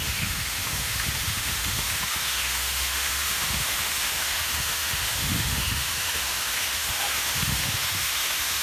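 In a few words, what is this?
waterfall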